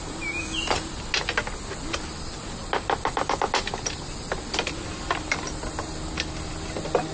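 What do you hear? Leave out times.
Insects shrilling steadily at a high pitch.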